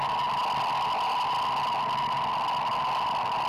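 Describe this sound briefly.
Steady engine and road noise heard from inside a moving car, loud and unchanging, with a constant tone running through it.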